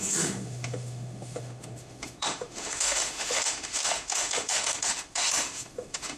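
Metal fork clicking and scraping in a parchment-lined air fryer basket as chicken pieces are turned over, with irregular light clicks starting about two seconds in.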